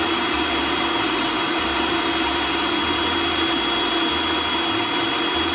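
Food processor motor running steadily with a thin high whine, mixing thick tamale masa of almond flour, chile pisado and egg whites.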